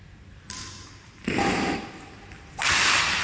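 Badminton racket striking a shuttlecock: one sharp smack about two and a half seconds in, ringing on in the large hall, after a softer stretch of court noise. A voice starts just at the end.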